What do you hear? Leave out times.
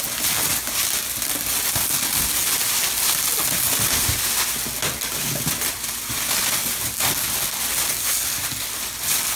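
Clear plastic wrap crinkling and rustling as it is pulled off a rolled-up, compressed foam dog bed, with irregular sharp crackles throughout.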